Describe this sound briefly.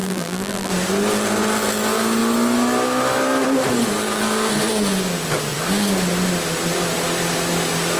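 Peugeot 106 rally car's four-cylinder engine heard from inside the cabin.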